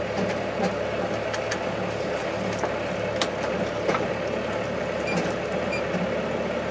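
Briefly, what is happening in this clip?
Kubota MZ755 tractor's diesel engine running steadily while the tractor drives, heard from inside the closed cab, with frequent small clicks and rattles.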